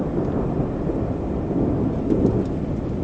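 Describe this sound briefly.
Thunder rolling over steady rain.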